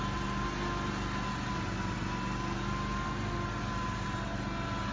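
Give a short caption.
Scag Cheetah zero-turn mower engine running steadily while mowing, with a wavering high whine over the engine note.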